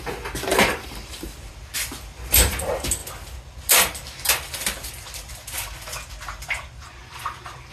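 Scattered knocks and clicks, the loudest a sharp knock about three and a half seconds in, with two smaller thumps before it.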